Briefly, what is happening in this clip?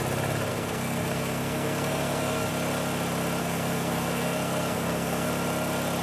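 Small Honda portable generator's engine running steadily just after a cold start.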